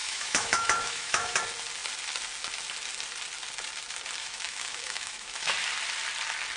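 Rice frying in a wok over super high heat, a steady sizzle while a spatula scrapes and taps against the pan, with a few sharp knocks about half a second in. Near five and a half seconds in, a short louder swell of sizzling as cooked vegetables are tipped onto the rice.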